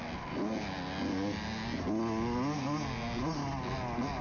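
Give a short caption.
Kawasaki KX85 two-stroke dirt bike engine revving hard and easing off over and over, its pitch repeatedly climbing and dropping as the throttle is worked.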